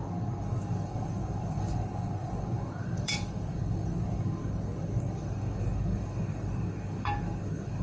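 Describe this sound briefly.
Metal kitchen tongs clinking against the dishes as sauce-coated chicken wings are lifted from a pan onto a ceramic plate.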